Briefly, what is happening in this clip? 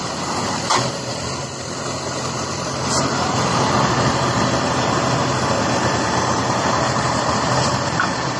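Heavy diesel machinery engine running steadily.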